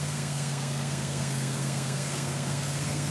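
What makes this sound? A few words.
motorboat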